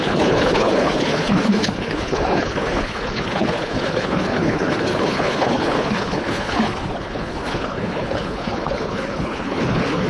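Small sea waves washing and lapping against the rocks of a breakwater, a steady rushing with scattered light splashes and clicks.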